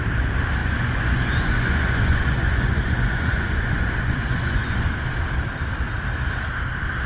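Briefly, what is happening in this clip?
Wind rushing over a pole-mounted action camera in paraglider flight: a low buffeting rumble with a steady higher rush.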